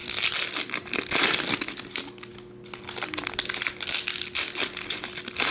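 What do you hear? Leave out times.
Foil wrappers of baseball card packs crinkling and tearing as the packs are ripped open and handled, in irregular spells of rustling.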